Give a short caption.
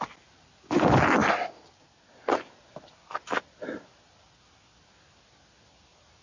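A forehand disc golf drive.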